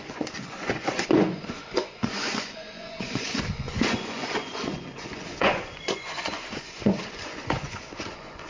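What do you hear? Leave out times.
Cardboard box being opened by hand: scattered knocks and scrapes of the flaps and box walls.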